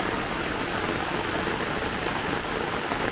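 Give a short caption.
Heavy rain falling steadily, pattering on an umbrella overhead and on the wet ground, with no let-up.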